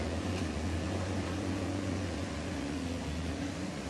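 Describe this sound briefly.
Komatsu PC210 Avance hydraulic excavator's diesel engine running steadily under load, its pitch shifting up and down as the hydraulics work the digging arm, with about five sharp knocks and clanks of the steel bucket on hard, rocky soil.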